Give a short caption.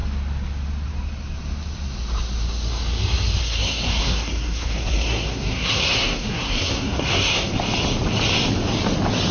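Miniature live-steam locomotive, a model of the LNER B1 'Bongo', moving off.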